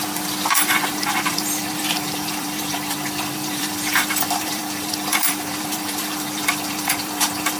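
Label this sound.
metal scraping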